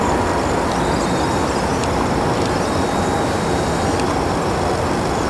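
Panavia Tornado IDS's twin RB199 turbofans running at idle as the jet taxis: a steady rush with a faint whine sliding slightly lower in pitch.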